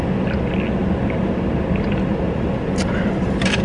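Steady low hum inside a car's cabin, typical of the engine idling. Faint clicks are heard, and about three seconds in there are sharper clicks and a sip from a can of Coca-Cola.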